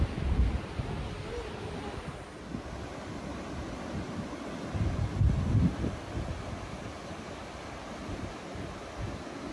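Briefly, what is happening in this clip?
Steady rushing of a waterfall and the stream below it.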